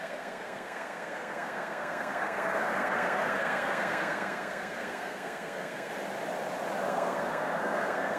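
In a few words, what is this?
ocean waves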